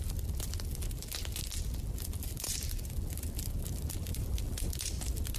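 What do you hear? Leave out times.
Wood fire crackling in a fireplace: a steady run of small irregular pops and snaps over a low rumble.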